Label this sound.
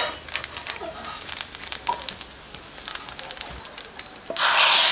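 sizzling oil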